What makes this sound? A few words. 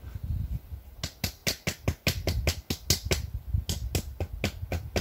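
clicks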